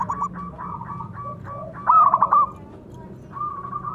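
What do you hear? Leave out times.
Zebra doves cooing again and again: quick runs of staccato cooing notes, with one bird's phrases overlapping and answering another's, and short pauses between bouts.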